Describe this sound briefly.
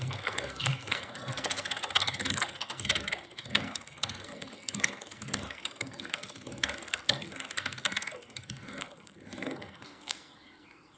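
Meat grinder mincing raw meat: steady rhythmic clicking and low mechanical pulses as the meat is pushed through.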